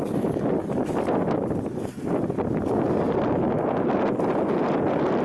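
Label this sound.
wind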